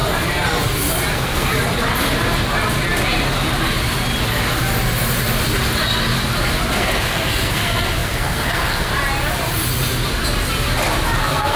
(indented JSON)
{
  "title": "二水鄉綜合市場, Ershui Township - Public retail market",
  "date": "2018-02-15 08:59:00",
  "description": "Walking in the Public retail market, lunar New Year, Traffic sound, Bird sounds\nBinaural recordings, Sony PCM D100+ Soundman OKM II",
  "latitude": "23.81",
  "longitude": "120.62",
  "altitude": "87",
  "timezone": "Asia/Taipei"
}